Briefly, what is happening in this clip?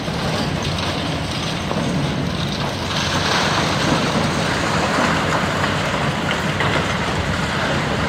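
A high-reach demolition excavator at work on a concrete building: a steady diesel engine hum under continuous crunching and clattering of broken concrete and rebar.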